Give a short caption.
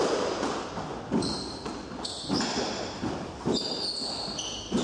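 Squash rally.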